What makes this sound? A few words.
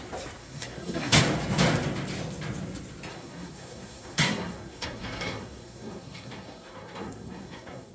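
pen gate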